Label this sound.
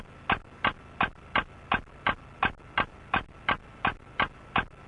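clock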